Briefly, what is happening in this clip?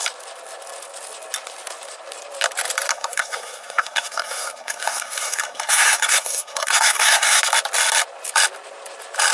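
Gloved hands rubbing and wiping degreased metal derailleur parts: an irregular scratchy scrubbing with many small clicks and scrapes.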